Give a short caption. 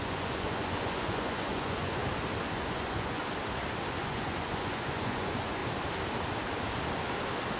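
Ocean surf breaking along the beach, a steady, even rush of noise with no single wave standing out.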